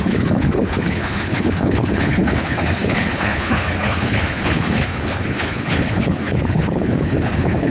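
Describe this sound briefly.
Freight cars of a manifest train rolling past close by: a steady rumble of steel wheels on rail, with repeated clicks as the wheels pass over rail joints.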